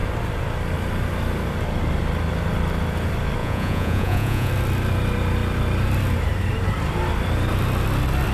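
A motor-vehicle engine running steadily, with the general noise of a busy street market around it.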